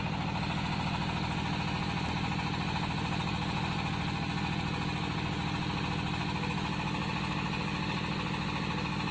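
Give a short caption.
Engine of a tractor-mounted hydraulic water well drilling rig running steadily under drilling load, with a steady, even hum.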